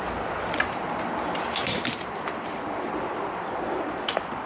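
Light clicks and knocks of hands working a clutch hose out through a motorcycle's frame, with one sharp metallic clink about two seconds in that rings briefly.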